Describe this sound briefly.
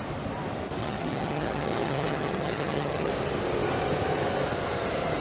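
Zurich VBZ tram passing close by on street rails.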